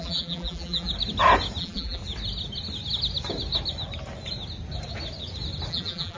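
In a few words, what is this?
chicken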